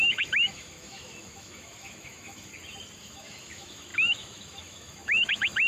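Sooty-headed bulbul calling in short, rising, hooked whistled notes: three in quick succession at the start, a single note about three and a half seconds in, and a rapid run of four near the end. A steady high insect drone runs underneath.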